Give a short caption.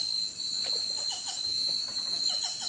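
Forest insects droning in one steady high-pitched tone.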